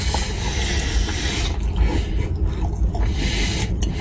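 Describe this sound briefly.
Someone chewing a mouthful of pastry bake close to the microphone: soft, irregular crunching and mouth noises over a steady low hiss.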